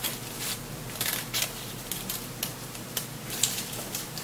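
Small pink-handled scissors snipping through a sheet of metallic flash tattoo paper: a quick, irregular series of short, faint snips.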